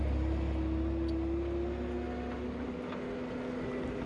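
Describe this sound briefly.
John Deere 331G compact track loader's diesel engine running under load, its pitch rising and falling as it pushes and spreads dirt.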